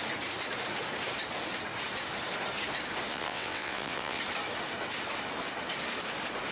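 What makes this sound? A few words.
steam locomotive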